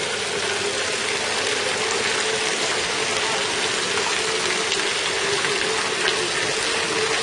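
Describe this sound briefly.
Fountain jets splashing steadily into their basin, a constant hiss of falling water.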